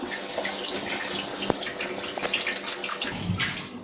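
Kitchen tap turned on and running into a stainless steel sink, water splashing over hands being washed under it, then shut off near the end.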